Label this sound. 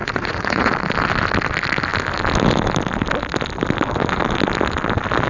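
stress ball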